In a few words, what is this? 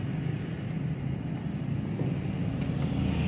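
motor vehicle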